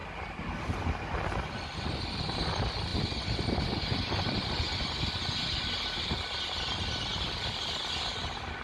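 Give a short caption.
A TransPennine Express train running slowly into the platform, its wheels rumbling and knocking over the rails.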